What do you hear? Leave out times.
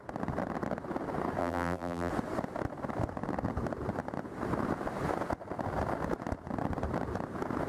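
Fireworks display: a dense, continuous barrage of aerial shell bursts and crackle, the bangs overlapping one another.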